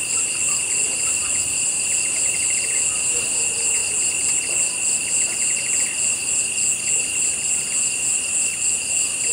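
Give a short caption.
Chorus of crickets trilling steadily in several high pitches.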